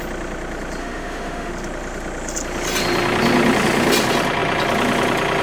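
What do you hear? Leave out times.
John Deere 2032R compact tractor's three-cylinder diesel engine running just after starting, as the tractor creeps forward.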